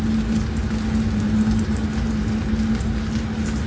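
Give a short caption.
Rain pattering in light, scattered drops over a steady low hum.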